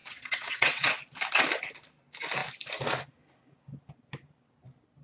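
Hockey card pack wrappers crinkling and tearing as a pack is handled and opened, in several rustling bursts over about three seconds, followed by a few light taps.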